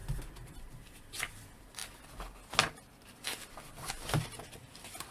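A few faint rustles and light taps of magazine pages being handled.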